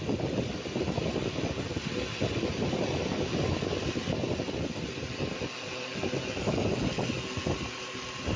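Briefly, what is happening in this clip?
Homemade table fan driven by a 775 DC motor, running at high speed on 12 volts: a steady motor hum and whine under a rush of moving air that swells and dips unevenly.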